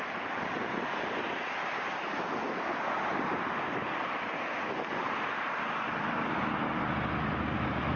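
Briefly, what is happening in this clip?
Boeing 787 Dreamliner with GEnx-1B engines landing: a steady rush of jet noise on the flare.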